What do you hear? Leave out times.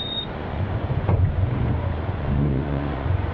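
A motorbike riding through city traffic, heard from the rider's camera: a steady low engine drone mixed with road and traffic noise.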